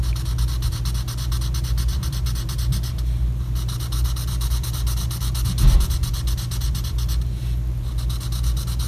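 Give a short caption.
Black marker shading on paper.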